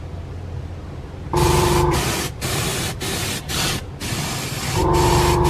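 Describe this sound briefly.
Airbrush spraying.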